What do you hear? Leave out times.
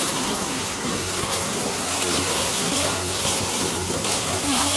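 A motorboat's engine running steadily underway, a constant low hum, under a steady rush of wind and water.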